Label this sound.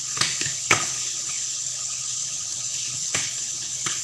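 dough handling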